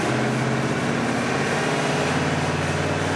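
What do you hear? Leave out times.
Turbocharged Ford 5.0 V8 of a 1988 Mustang running, heard up close, its note shifting up and down in pitch.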